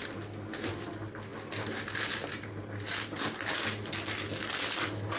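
Plastic packaging crinkling in irregular, crackly bursts as a salt packet is handled, over a faint steady low hum.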